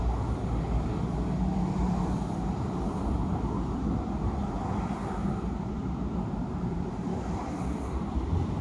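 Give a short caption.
Perodua Kancil engine running steadily while its air conditioning is charged with R134a refrigerant.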